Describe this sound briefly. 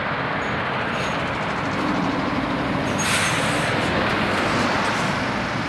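Road traffic passing on a dual carriageway.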